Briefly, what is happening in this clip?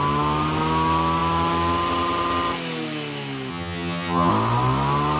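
A STIHL FS2601 brush cutter's 26 cc two-stroke engine is revved hard and loud, over and over.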